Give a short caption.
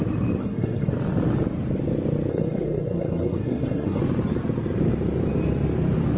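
Steady, loud road-traffic noise: motorcycle and car engines running close by, with no break.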